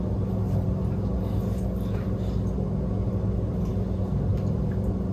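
Steady low hum of a room's background, with a few faint clicks.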